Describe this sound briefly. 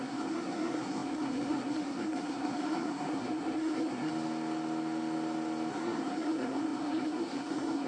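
Small fishing boat's engine running steadily under way, a loud even hum with a clear pitch.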